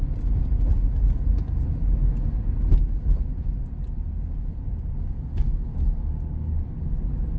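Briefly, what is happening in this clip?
Lexus SC300's 2JZ straight-six engine running while driving, heard from inside the cabin with road rumble.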